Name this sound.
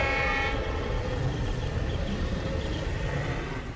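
train horn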